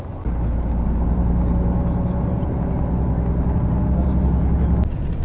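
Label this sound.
vehicle interior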